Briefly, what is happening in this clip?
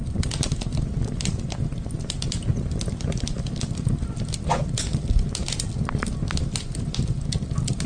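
Dark ambient background sound bed.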